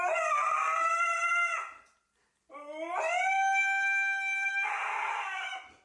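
Husky-type dog howling: two long howls, each rising in pitch and then held steady, with a short break between them; the second turns raspy near the end.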